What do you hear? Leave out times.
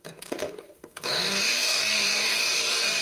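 Single-serve personal blender motor running with a cup of white powder.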